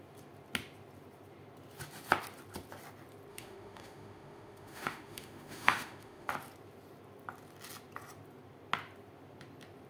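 Knife slicing through watermelon rind and striking a wooden cutting board, with pieces laid on the board: a dozen or so irregular sharp knocks and clicks.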